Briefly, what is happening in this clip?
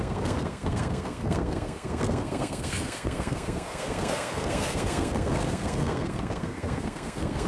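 Wind buffeting the microphone held out of a fast-moving LHB passenger coach, over the steady rumble of the train running on the track.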